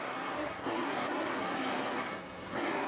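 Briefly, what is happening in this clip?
Electric bench riveting machine running steadily as rivets are set in wooden knife handles.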